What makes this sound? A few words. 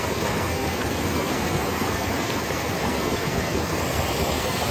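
stream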